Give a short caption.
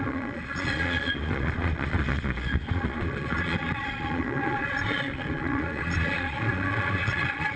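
Train cars rolling directly over a camera set between the rails: a loud, continuous rumble and rattle from the wheels and undercarriage, with high metallic ringing tones that come and go.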